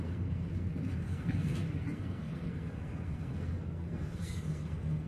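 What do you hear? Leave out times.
Double-stack intermodal freight train rolling past: a steady low rumble of steel wheels on rail from the loaded well cars.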